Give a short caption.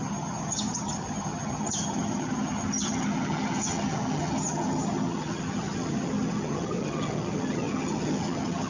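A steady outdoor background rumble that swells and fades, much like distant road traffic.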